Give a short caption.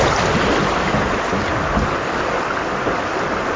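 Creek water rushing and splashing around a kayak, with wind noise on the microphone.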